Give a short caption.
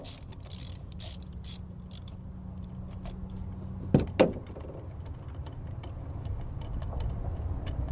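Hand tools working at an engine's ignition coil as a spark plug is taken out: a screwdriver and a ratchet clicking and tapping in irregular runs.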